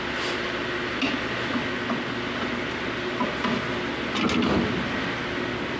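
A few light clicks, then a brief louder scrape about four seconds in, as a wooden utensil works against a ceramic casserole dish of fish, over a steady room hiss.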